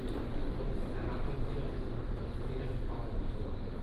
THSR Yunlin Station, Taiwan - Station Message Broadcast
Station Message Broadcast, In the station hall